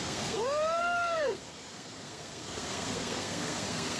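Waterfall water rushing and churning over rocks, loud and steady. About half a second in, one drawn-out human call rises and falls in pitch over about a second. The water sound then drops a little softer for a moment.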